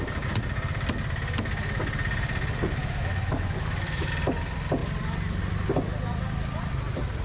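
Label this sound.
knife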